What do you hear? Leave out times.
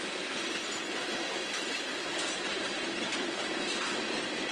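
Union Pacific mixed freight train's cars rolling past close by. Tank cars and covered hoppers clatter and click over the rail joints.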